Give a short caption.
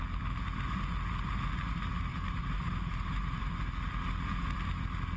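Series 5 Kitfox light aircraft in flight, its engine and propeller running steadily with wind noise, heard loud from inside the open-framed cockpit.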